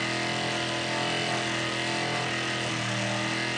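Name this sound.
toy steam engine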